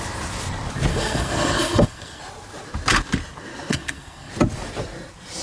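Clicks and knocks of things being handled inside a car: one sharp click about two seconds in, then several lighter clicks. A low rumble stops at the first click.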